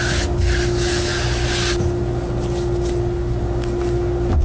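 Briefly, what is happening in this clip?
Beet cookie dough being kneaded and pressed by hand on a floured wooden cutting board.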